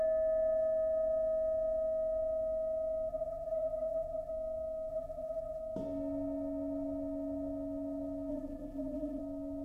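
Tibetan singing bowls ringing: a bowl struck just before rings on and slowly fades, then a larger floor bowl is struck with a padded mallet about five and a half seconds in, adding a lower tone. Some of the tones waver with a slow pulsing beat.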